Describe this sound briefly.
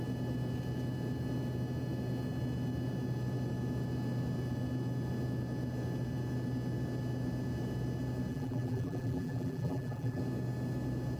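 Steady drone of the Embraer 145's rear-mounted Rolls-Royce AE 3007 turbofans heard inside the passenger cabin: a loud, even low hum with a few steady whining tones above it, holding constant with no spool-up or change.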